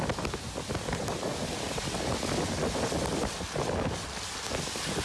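Wind buffeting the microphone of a camera on a moving bike: a loud, unsteady rush that swells and dips.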